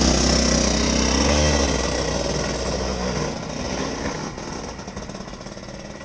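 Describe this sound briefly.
Racing-drone motors whining together with a 125 cc two-stroke go-kart engine.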